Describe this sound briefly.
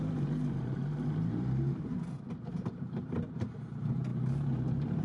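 Engine of a small ZAZ Zaporozhets-based 4x4 revving up and down under load in first gear, heard from inside the cabin.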